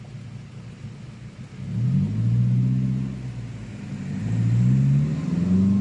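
Daihatsu Gran Max four-cylinder engine running through an aftermarket Alpino header and muffler with the stock resonator removed, heard from inside the cabin with the windows down. It runs low for about two seconds, then revs up as the van pulls away, the pitch rising, dropping back and rising again twice more through the gear changes, with a somewhat loud exhaust note.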